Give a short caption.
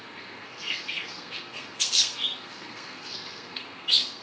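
Small pet parrots chirping and chattering in a cage: short, sharp high chirps come again and again.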